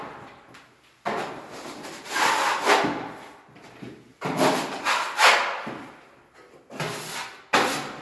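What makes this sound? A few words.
plastering trowel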